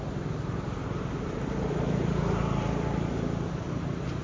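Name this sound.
traffic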